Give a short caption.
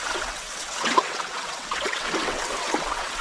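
Small sea waves washing over shoreline rocks and draining back off them: a steady splashing trickle that swells and ebbs, with a few brief sharp clicks.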